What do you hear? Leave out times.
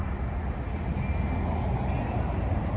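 Steady low outdoor background rumble.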